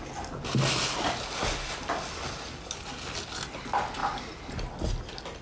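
Eating at a table: chewing and small rustles of a burrito's paper and foil wrapping, with a thump about a second in and a softer one near the end.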